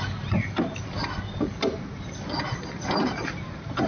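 A few faint, irregular knocks and clicks from the man handling the diesel Royal Enfield Bullet at its handlebar. The engine is not running.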